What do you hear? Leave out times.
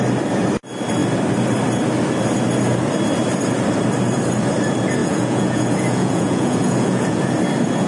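Tea-factory processing machinery running with a loud, steady mechanical rumble around a conveyor belt carrying dried tea.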